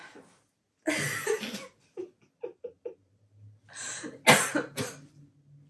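A person coughing in a few short, harsh bouts, the sharpest about four seconds in, with softer throat sounds between.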